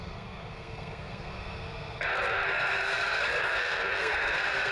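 Aviation-band radio static: about two seconds in, a loud, steady hiss switches on as a transmission is keyed with no voice on it. A low rumble runs underneath.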